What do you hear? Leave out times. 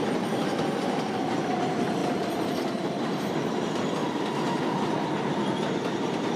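NYC subway R160B train with Siemens propulsion pulling into the station: loud wheel-and-rail noise with a whine from the Siemens traction motors that falls in pitch as the train brakes.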